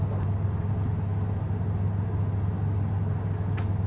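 A steady low mechanical hum, with a couple of faint clicks near the end.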